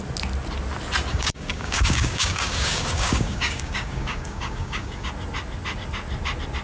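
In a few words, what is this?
dog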